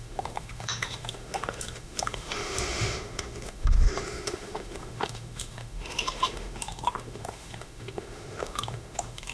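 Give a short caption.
Hubba Bubba bubble gum being chewed: an irregular run of wet smacks and clicks of the mouth working the gum.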